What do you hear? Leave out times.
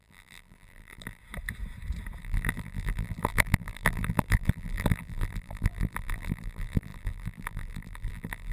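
Handling noise from a GoPro camera strapped to a golden retriever's collar as the dog moves through snow: a low rumble of rubbing and knocking from the mount, with many rapid crackling knocks.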